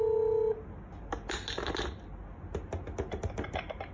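Dahua video intercom giving a short, steady buzzing beep as the door-station call is answered on the indoor monitor, then an irregular run of clicks and rustles from a hand handling near the monitor.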